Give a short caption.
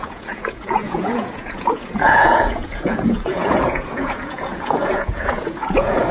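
Double-bladed carbon kayak paddle stroking on alternate sides of a solo canoe.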